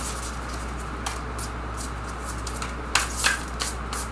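A deck of tarot cards being shuffled overhand by hand: a run of soft, quick card clicks, about three a second, over a steady low hum.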